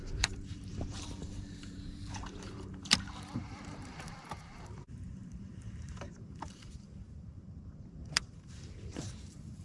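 A small boat motor hums low and steady, then cuts off about three and a half seconds in. A few sharp clicks and knocks of fishing gear handled in the boat are heard, the loudest about three seconds in.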